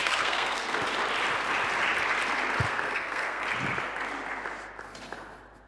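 A congregation applauding, with the clapping dying away after about five seconds.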